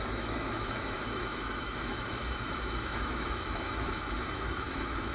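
Steady riding noise of a Honda CBR 250R on the move: its single-cylinder engine running evenly at cruising speed, mixed with wind rush on the microphone.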